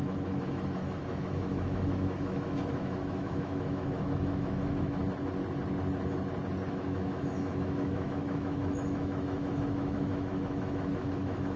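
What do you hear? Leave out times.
Heavy diesel engine idling steadily.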